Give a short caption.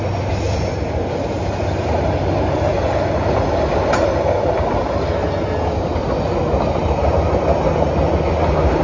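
Passenger train's coaches rolling past on the rails, a continuous rumble with a low hum.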